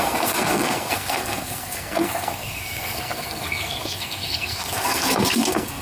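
Liquid sloshing inside a hanging wooden butter churn as it is swung, fading over the first second or so. A short knock comes about two seconds in, and a louder burst of handling noise near the end as the churn's cloth-covered opening is uncovered.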